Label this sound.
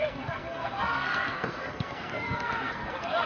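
voices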